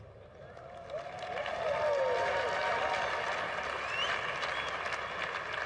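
Audience applauding in a large hall, building from about a second in and holding steady, with a few voices calling out among the clapping.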